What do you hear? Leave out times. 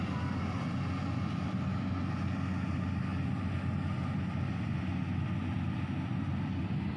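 Engine-driven rice harvesting machinery running steadily: a combine harvester and a threshing machine working the crop, giving an even mechanical drone that does not break or change in level.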